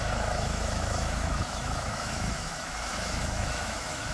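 Eurocopter EC135 air ambulance helicopter running on the ground with its main rotor turning: a loud, steady high turbine whine over a low rotor rumble.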